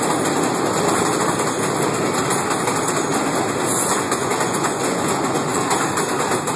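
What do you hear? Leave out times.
R142 subway train arriving.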